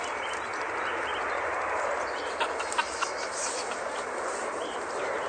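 Jet engines of a twin-engine Airbus A320-family airliner at take-off power just after lift-off, a steady rushing roar that slowly eases as the aircraft climbs away.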